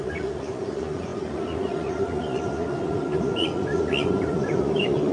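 Twin-engine jet airliner's engines at takeoff power during the takeoff roll: a steady rumble with a faint whine, growing gradually louder as the aircraft approaches. Birds chirp over it now and then.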